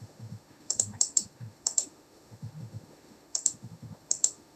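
Computer mouse and keyboard clicks: short, sharp, fairly faint clicks, many in quick pairs, scattered irregularly, with faint soft thumps between them.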